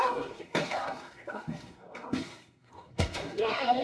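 Brief snatches of voices in a small room, with a few sharp knocks and clicks from things being handled, the loudest knock about three seconds in.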